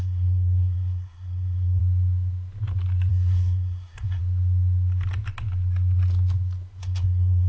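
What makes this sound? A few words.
computer keyboard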